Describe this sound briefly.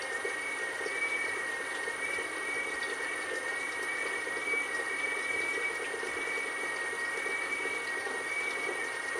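Electric-motor-driven Vivolo gear oil pump running steadily with a high, even whine over a churning hum, turning over the programmed after-shutdown cycle that circulates oil at low pressure.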